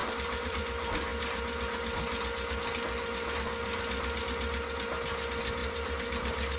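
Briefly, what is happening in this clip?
Electric drain-cleaning machine running steadily with an even motor whine, its cable spinning in a kitchen sink drain line to cut through a grease blockage.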